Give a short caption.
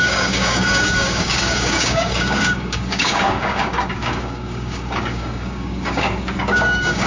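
Tracked excavator's diesel engine running under load while its bucket crushes and tears apart an old crawler bulldozer: repeated metal crunches, clanks and scraping over the steady engine.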